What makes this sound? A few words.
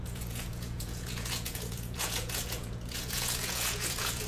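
foil wrapper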